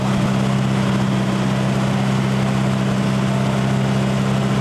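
Engine of a motorized outrigger boat running steadily at a constant speed under way, a continuous low hum.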